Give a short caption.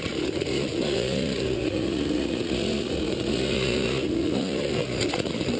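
Dirt bike engine revving up and down over and over.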